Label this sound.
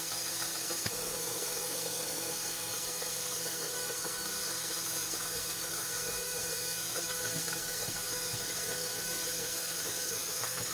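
toy motor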